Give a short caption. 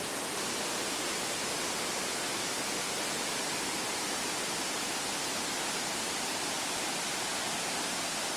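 Waterfall rushing: a steady, dense noise of falling water.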